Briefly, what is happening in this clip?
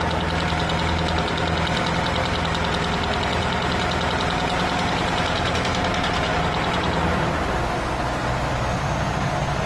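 Scania R500 V8 diesel with an open exhaust pipe, heard from inside the cab while the truck drives at steady speed: a deep, steady engine drone.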